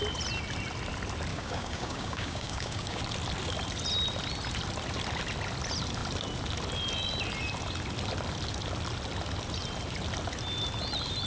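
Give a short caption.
Steady rush and splash of water as great white pelicans flap and plunge their bills while fishing.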